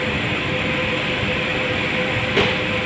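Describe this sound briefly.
Elevator traction machine running, with the steel hoist ropes travelling over the sheave through the rope lubricator's pads.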